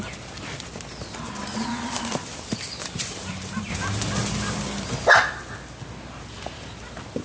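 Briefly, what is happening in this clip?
Cattle lowing now and then in a livestock yard, short low calls.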